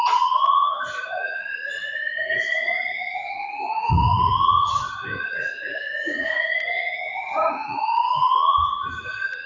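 Building fire alarm sounding a repeated rising whoop tone, each sweep climbing in pitch for about three seconds, then dropping back and starting again.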